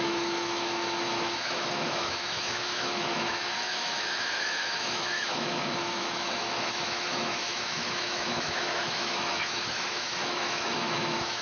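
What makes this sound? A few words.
vacuum cleaner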